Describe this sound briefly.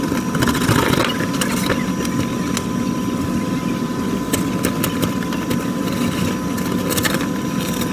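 Cardboard shipping box being handled and torn open, with a few sharp rips and crackles of tape and flaps.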